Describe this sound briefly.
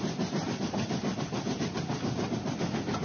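Steam locomotive hauling a train, running steadily with wheel and rail noise.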